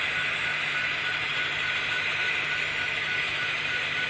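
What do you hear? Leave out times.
Model trains running on a layout: a steady whirring, rolling noise of motors and wheels on the track, with a thin steady whine and a couple of faint clicks.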